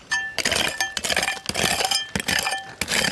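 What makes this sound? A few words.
tool on rock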